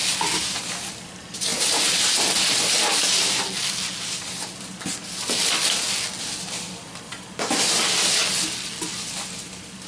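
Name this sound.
packing peanuts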